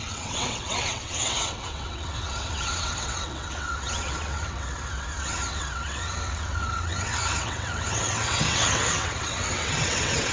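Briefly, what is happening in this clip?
Electric motor and gear drive of a radio-controlled model truck whining, the pitch rising and falling with the throttle and getting louder as it climbs toward the listener.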